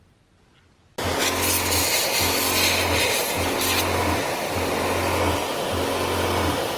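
Ironton motorized sprayer switching on suddenly about a second in and misting: a loud hiss of spraying water over the pump's low hum, which breaks off briefly every second or so.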